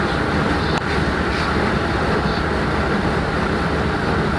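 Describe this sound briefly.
Class 186 electric locomotive running at speed, a steady rumble of the train in motion on the rails.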